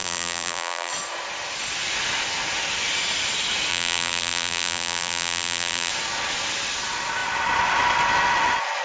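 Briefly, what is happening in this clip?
Power grinding of saw-blade steel: a bench belt grinder running with the ulu blank pressed against the belt. The sound changes several times.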